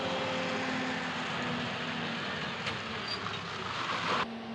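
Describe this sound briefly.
Lorry engine running as the truck drives, heard from inside the cab over a steady road rumble; its pitch rises and falls as the engine speed changes.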